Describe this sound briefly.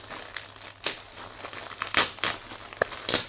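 White plastic courier mailer bag crinkling and rustling as it is pulled open by hand.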